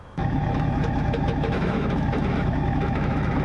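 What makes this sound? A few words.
truck engine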